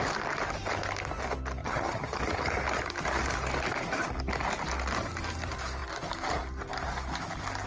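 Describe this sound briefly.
Paper sandwich wrapper crinkling and rustling as it is pulled open by hand.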